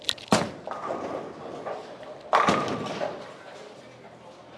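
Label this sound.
bowling ball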